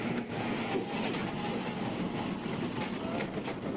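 Tata truck's diesel engine running as the truck drives past close by on a rough dirt road, with tyre and body noise; a few clicks and knocks near the end.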